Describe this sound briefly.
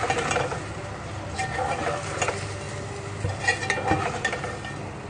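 Taro root pieces sizzling in oil in a steel pot.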